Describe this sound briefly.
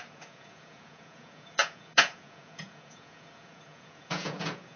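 Kitchen handling sounds.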